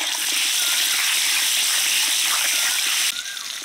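Cut potatoes sizzling loudly in hot oil in a kadai, a steady frying hiss that drops to a quieter level a little past three seconds in.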